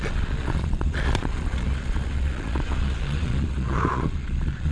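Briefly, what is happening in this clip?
Wind buffeting the microphone of a mountain biker's action camera during a fast descent on dirt singletrack. Underneath are tyre rumble and the bike rattling and clicking over the ground.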